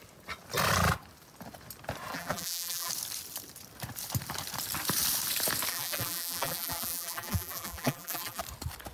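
Ridden quarter horse stepping down a steep dirt and rock slope: irregular hoof steps and knocks, with dry brush rustling and scraping against horse and rider through much of the descent. About half a second in, one short, loud sound from the horse.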